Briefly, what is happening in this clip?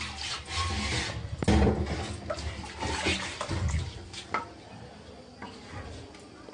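Steel ladle stirring thin kadhi in a steel kadai, lifting it and pouring it back in with splashing and pouring of liquid, and several sharp knocks of the ladle against the pan.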